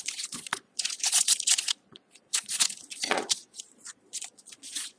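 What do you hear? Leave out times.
Foil hockey card pack wrappers crinkling as they are handled and cut open with scissors, in a string of short crackly bursts.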